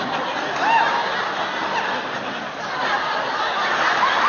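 Sitcom studio audience laughing: a dense, sustained crowd laugh with single voices rising above it.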